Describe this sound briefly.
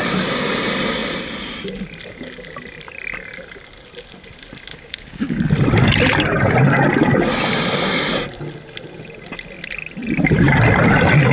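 A scuba diver breathing through a regulator underwater.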